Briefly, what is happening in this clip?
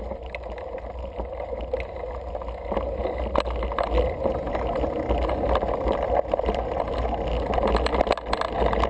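Single-speed 29er mountain bike riding fast over dirt singletrack: tyres rolling on the dirt and the bike clattering and rattling over bumps, with wind rushing over the camera's microphone.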